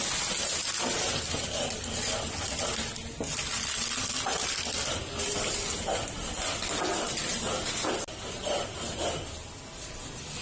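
Food-preparation handling sounds: light rustling of plastic spice packets and scattered small knocks and clatter of pots and utensils, with faint voices in the background.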